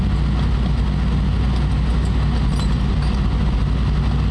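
Steady low rumble of an idling engine, like a truck's diesel, running evenly.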